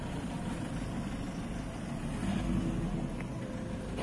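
Toyota Hiace Commuter's 2.5-litre turbodiesel idling steadily.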